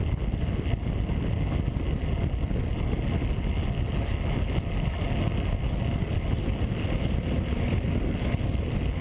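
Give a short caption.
Steady rush of wind and road rumble on a bicycle-mounted action camera's microphone during a fast road-bike descent, with no breaks or changes.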